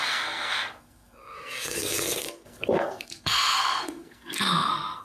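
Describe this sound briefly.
Slurping hot, spicy kimchi dumpling hot-pot broth from a spoon.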